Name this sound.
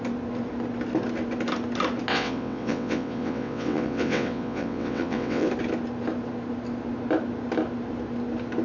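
electric screwdriver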